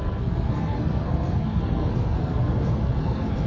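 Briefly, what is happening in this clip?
Steady road and engine noise of a moving car: a continuous low rumble with an even hiss above it.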